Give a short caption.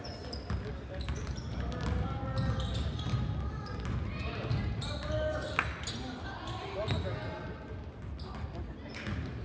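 A basketball bouncing on a hardwood gym court during play, with repeated sharp bounces throughout. Indistinct voices of players and spectators carry in the gym.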